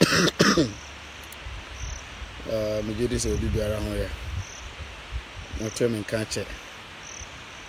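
A man coughs twice in quick succession about half a second in, then his voice comes in short phrases, with crickets chirping faintly in the background.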